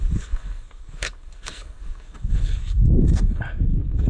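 A hiker breathing hard while stepping over granite boulders, with a few sharp clicks of a trekking pole's tip on the rock. A low rumble of wind on the microphone swells to its loudest about three seconds in.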